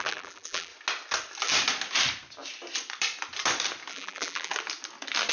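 Thin clear plastic protective film crackling and crinkling as it is picked at and peeled off the aluminium back of a Microsoft Surface Pro 4 tablet: a dense, irregular run of sharp crackles and snaps.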